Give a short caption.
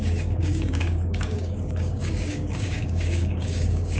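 Dry, gritty sand-and-cement being crumbled between fingers into a plastic bowl of water: a dense, irregular run of crunchy crackles with small wet squishes. A steady low hum runs underneath.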